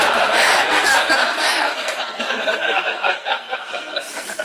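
A roomful of people laughing together, loudest at first and dying away over about four seconds.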